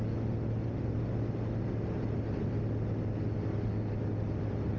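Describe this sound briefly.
Kawasaki ZZR1400's inline-four engine running at a steady, easy cruise, its pitch drifting only slightly, under a constant rush of wind noise.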